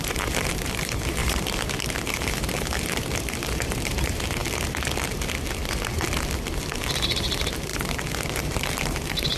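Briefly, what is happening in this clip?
Light rain dripping.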